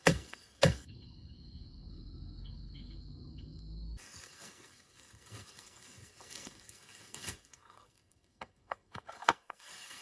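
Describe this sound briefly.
Rustling of leaves and dry brush broken by many sharp snaps and cracks, some loud, as someone works and moves through a bamboo thicket.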